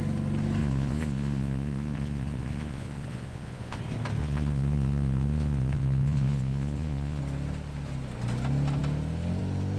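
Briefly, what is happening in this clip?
Toyota Tacoma pickup engines revving up and down again and again as the trucks crawl up a rocky ledge, with a deep rumble and a few sharp knocks from the rocks.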